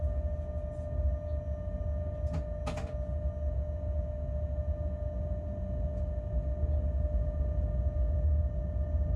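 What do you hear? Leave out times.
Inside the cab of a slowly moving freight locomotive.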